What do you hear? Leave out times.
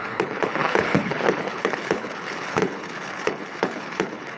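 A fireworks display.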